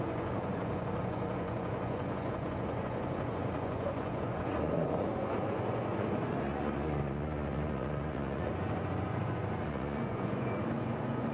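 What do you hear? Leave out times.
A NABI 416.15 transit bus's Caterpillar C13 ACERT diesel engine idling steadily while the bus stands still.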